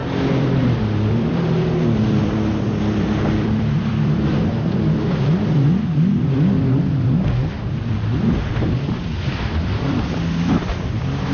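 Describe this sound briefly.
Sea-Doo Fish Pro personal watercraft engine running at speed through waves.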